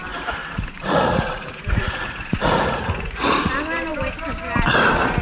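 Heavy breathing from a mountain-biker riding hard downhill, a breath about every second, over tyre noise and knocks of the bike on a rough dirt trail. A faint voice-like sound comes briefly near the middle.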